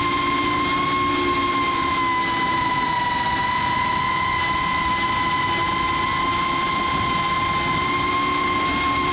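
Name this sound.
drone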